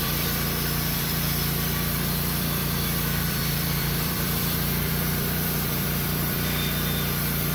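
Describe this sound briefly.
Wood-Mizer LT15 GO portable bandsaw mill's engine running low and steady.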